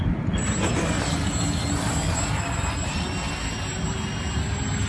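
Brushless electric motor of an Atomik Barbwire RC racing boat giving a thin, high-pitched whine as the boat speeds off across the water, starting about half a second in. Wind rumble on the microphone runs underneath.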